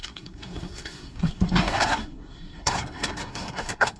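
Kitchen handling noises: a run of light clicks and knocks of utensils and containers being picked up and set down, with two louder noisy bursts about a second and a half and three seconds in.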